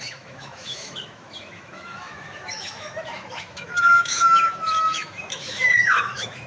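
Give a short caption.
Bali myna (Bali starling) calling.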